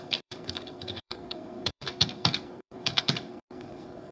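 Computer keyboard keys typed in quick, irregular clicks as a password is entered. The typing stops about three seconds in, leaving a faint steady hum, and the recording cuts out briefly at regular intervals.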